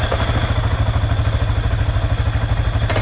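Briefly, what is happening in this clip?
Quad bike (ATV) engine running steadily with an even pulse.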